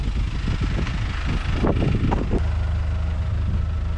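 Camper truck's engine idling steadily, heard beside the rear wheels; for the first two and a half seconds it is mixed with irregular handling and rustling noise, then it runs on alone.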